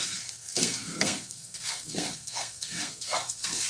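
A spoon stirring bulgur as it toasts in a pot, in a run of scraping strokes about two or three a second over a light sizzle.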